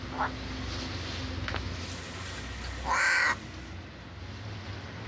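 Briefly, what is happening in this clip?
Crow cawing.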